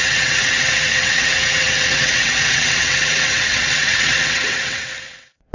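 Vacuum cleaner motor running steadily with a faint steady hum under its rush of air, drawing dust and debris out of tile grout joints. It fades out about five seconds in, followed by a single short knock.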